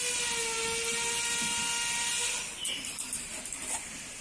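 Mud-coated iron kadai on a wood fire, its wet clay coating sizzling: a steady hiss with a faint whine drifting slowly down in pitch, which stops about two and a half seconds in. Light clicks follow, then one sharp click near the end.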